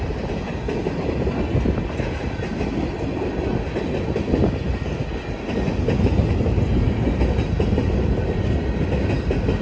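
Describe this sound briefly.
Covered hopper cars of a grain train passing at speed.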